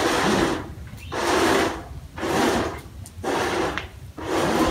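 Heavy, rhythmic breathing close to the microphone, about one breath a second.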